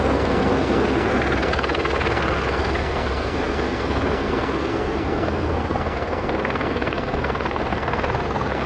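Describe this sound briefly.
Aerospatiale AS350B Ecureuil helicopter hover-taxiing low and settling onto its skids.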